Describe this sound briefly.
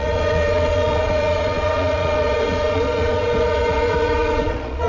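Train locomotive horn.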